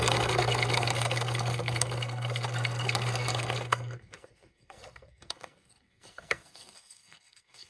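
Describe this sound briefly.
Electric sewing machine stitching through a Velcro strap in three runs.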